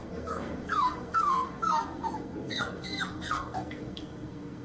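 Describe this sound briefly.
Goldendoodle puppy crying, about eight short, high cries in quick succession, each falling in pitch. They are distress cries from a puppy confined alone in a box.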